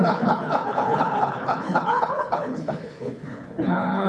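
People laughing and chuckling at a joke, dying down after about three seconds.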